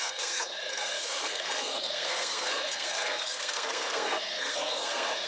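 STD-120 wood lathe running while a hand chisel cuts a spinning wooden blank: a steady scraping cut as shavings come off, with a brief dip about half a second in.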